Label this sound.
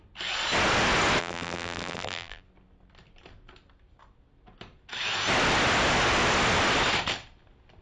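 impact wrench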